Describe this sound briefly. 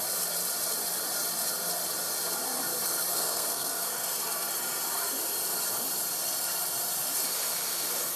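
High-pressure drain jetter running steadily, its pump driving water through a jetting hose inside a washing-machine drain pipe, with a hiss of spraying water.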